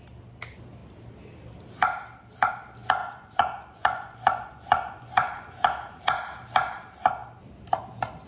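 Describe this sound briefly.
Chef's knife cutting a carrot into thin strips on a wooden cutting board.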